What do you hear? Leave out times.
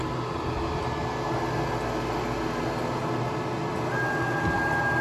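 ShopSabre 23 CNC router running its homing routine after power-up: the axis drive motors run as the spindle head travels to its home position, over a steady machine hum.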